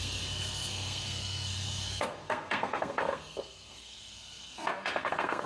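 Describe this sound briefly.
Small powered screwdriver buzzing as it works on the screws of a sander's housing.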